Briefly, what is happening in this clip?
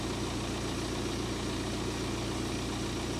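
BMW 1 Series (E82) engine running steadily in gear, driving the jacked-up rear wheel at an even speed; a steady, even hum.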